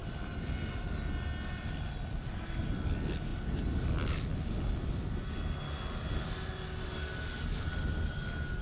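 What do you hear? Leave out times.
Large-scale radio-controlled Bell 206 JetRanger model helicopter flying overhead: a thin, high whine over the sound of its rotors, half buried under heavy wind buffeting on the microphone.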